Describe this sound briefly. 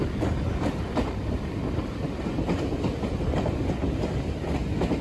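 Heritage railway coach running along the track, its wheels rumbling steadily with scattered clicks over rail joints and pointwork.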